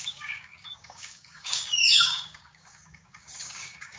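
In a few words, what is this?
animal call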